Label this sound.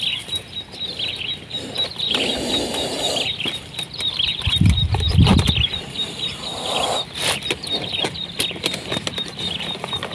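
chirping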